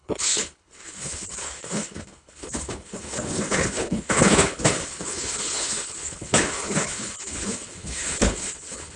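Karate uniforms rustling and bare feet on a wooden dojo floor as karateka rise from kneeling and step into Sanchin stance, starting with a sudden thump about half a second in. Hissing breaths come and go every couple of seconds, typical of Sanchin's forced breathing.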